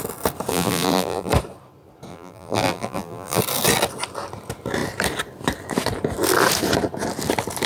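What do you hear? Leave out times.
Cardboard shipping box being torn open and its packing handled: irregular bursts of tearing, crunching and scraping.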